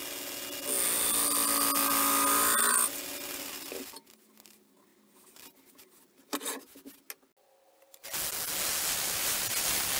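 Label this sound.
wood lathe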